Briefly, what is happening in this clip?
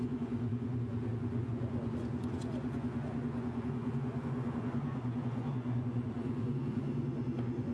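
Turbocharged Subaru EJ flat-four engine idling steadily.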